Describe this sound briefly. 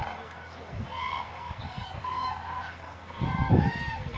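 Common cranes calling: repeated, trumpeting calls from several birds.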